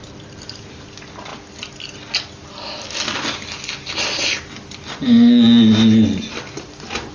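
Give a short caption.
Metal fork clinking and scraping against a ceramic plate in scattered short strokes, as the last of the carbonara sauce is gathered.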